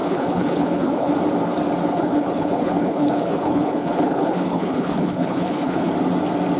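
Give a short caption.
Poha-making machinery running steadily: a motor-driven roller and gear train humming, with water running from hoses into the soaking trough.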